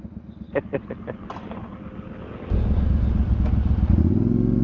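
Motorcycle engine ticking over with a few light clicks. About three seconds in it gets suddenly louder, and from about four seconds it runs steadily at higher revs.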